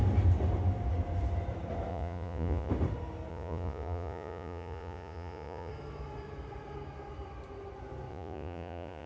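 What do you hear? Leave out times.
Inside an E233-0 series electric train car: the Mitsubishi IGBT-VVVF inverter and traction motors whine over wheel-on-rail rumble.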